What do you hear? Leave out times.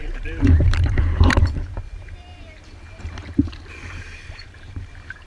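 Underwater sound through a camera housing.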